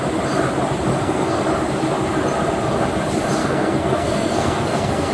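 Steady running noise of factory machinery at an enamel drying-oven line: the oven's conveyor and blowers going, with faint high blips recurring about once a second.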